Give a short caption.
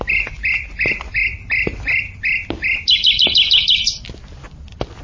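A songbird singing: short high peeps.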